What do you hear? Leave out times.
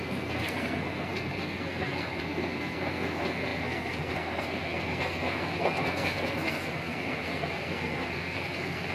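A steady mechanical rumble with a constant low hum, and a few faint clicks.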